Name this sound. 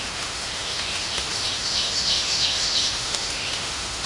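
birds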